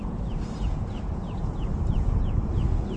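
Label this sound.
wind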